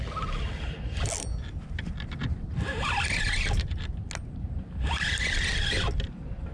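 Spinning reel being cranked in two bursts of about a second each, a whirring rattle as the line is wound in. A brief swish about a second in, and a sharp click between the two bursts.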